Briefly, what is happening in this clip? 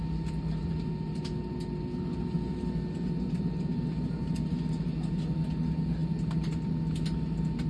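Cabin noise inside an Airbus A320-214 airliner: a steady low rumble and hum from the aircraft and its engines.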